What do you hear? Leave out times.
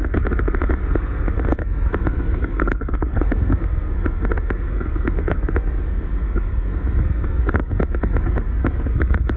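Steady cabin noise of a car at highway speed: a continuous low rumble of tyres and engine, with scattered light clicks.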